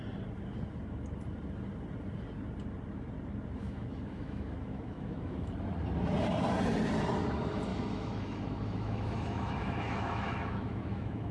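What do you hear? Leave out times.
Steady low hum of an idling vehicle engine.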